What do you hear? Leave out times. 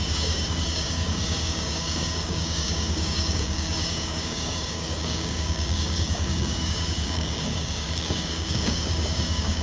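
Steady low drone of a fishing boat's engine running, with a hiss of wind and water over it.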